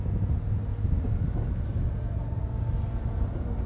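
Harley-Davidson LiveWire electric motorcycle being ridden, heard mostly as wind rumbling over the microphone. The electric motor's faint whine shifts in pitch in the second half.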